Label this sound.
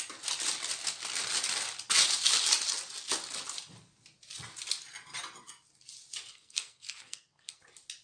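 paper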